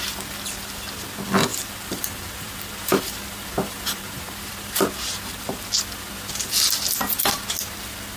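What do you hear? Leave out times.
Chef's knife slicing a cucumber on a cutting board.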